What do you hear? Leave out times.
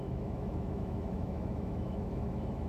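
Crane engine running at a steady drone, heard from the operator's cab.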